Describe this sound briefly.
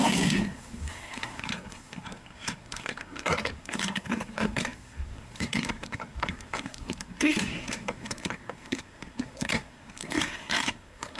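Irregular plastic clicks, knocks and rattles from a toy car and a Hot Wheels plastic playset being handled, with a few sharper knocks scattered throughout.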